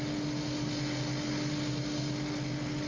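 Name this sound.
jointer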